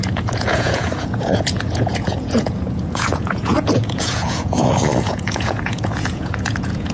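A pug eating macaroni and cheese (Kraft Dinner) from a bowl: a quick, irregular run of wet chewing smacks and clicks.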